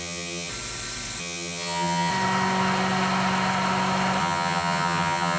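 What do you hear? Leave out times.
Sherline mill spindle running with a steady whine.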